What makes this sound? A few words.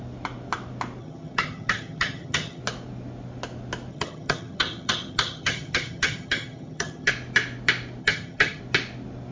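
hammer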